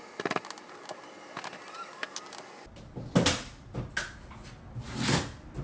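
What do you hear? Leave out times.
Laundry being hung on a folding clothes drying rack: rustling fabric and scattered light clicks.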